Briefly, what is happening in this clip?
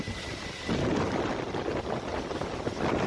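Hurricane-force wind and driving rain buffeting the microphone, a continuous rushing noise that swells and eases with the gusts.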